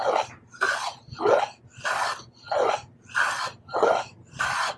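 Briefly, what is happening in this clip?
Stanley bench plane cutting a bevel on a board's edge.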